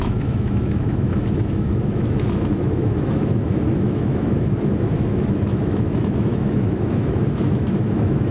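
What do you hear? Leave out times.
Main-cabin noise of a Boeing 787-9 rolling on the ground just after landing: a steady, loud low rumble.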